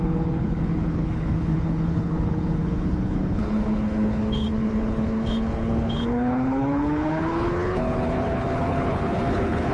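Inline-four superbike engines, a Yamaha R1M and a Kawasaki Ninja ZX-10R, running hard at highway speed, heard from the rider's seat with wind rush; the engine note jumps abruptly a few times between clips and rises steadily as the bike accelerates about two-thirds of the way through. Three short high beeps sound in the middle.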